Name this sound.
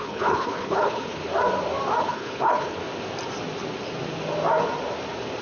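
dog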